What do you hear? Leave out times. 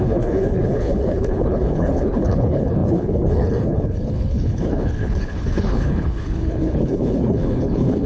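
Electric motor of a Honda CRF150r converted to electric drive, whining while the bike rides along a dirt trail.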